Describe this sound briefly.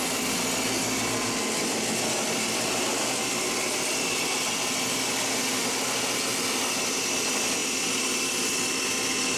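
3 HP belt-driven rotary screw air compressor running steadily under a light load from a throttling restriction, with a steady hum and a high whine from the screw element and its electric motor.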